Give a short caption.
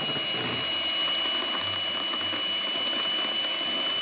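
Electric hand mixer running steadily at speed with a high, even whine, its twin beaters churning egg whites into a sponge-cake batter in a plastic bowl.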